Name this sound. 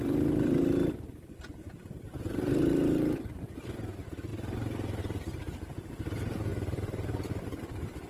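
quad bike engine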